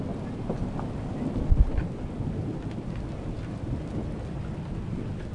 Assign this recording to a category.
Soundscapes > Nature